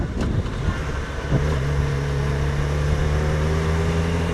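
Motorcycle engine heard from a helmet-mounted camera, with wind and road noise at first. About one and a half seconds in, the engine's steady drone comes to the front, its pitch sinking slightly.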